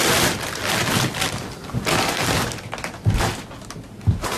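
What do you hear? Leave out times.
Rustling of heavy embroidered silk dress fabric being handled and laid out, in irregular bursts.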